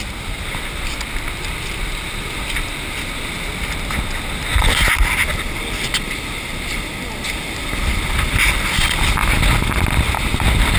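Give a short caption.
Shallow storm floodwater sloshing and splashing around the camera, with wind and sharp splashes now and then.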